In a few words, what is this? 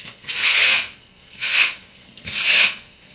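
hay feeding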